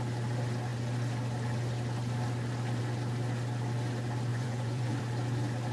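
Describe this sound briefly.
Magic Chef 20-pound top-load washer starting its final rinse spin and drain.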